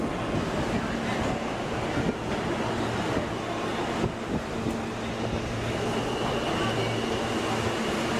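New York City subway train at the platform, a steady hum with a high whine that sets in about halfway, over the noise of a crowded station.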